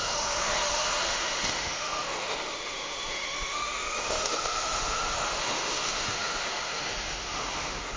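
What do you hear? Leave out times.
Electric motor of a 1:10 scale Artin Nissan 350Z RC drift car whining as it drives on tarmac, its pitch rising and falling again and again with the throttle, over a steady hiss.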